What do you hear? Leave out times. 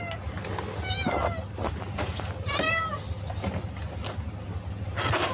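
Domestic cat meowing: three short meows that bend in pitch.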